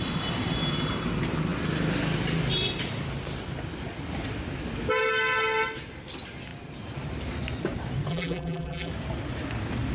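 Traffic noise, with a vehicle horn honking once for just under a second about four and a half seconds in.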